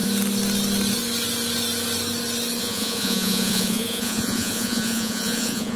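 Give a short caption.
Handheld angle grinder grinding the edges of a cut steel plate, a continuous abrasive grinding noise.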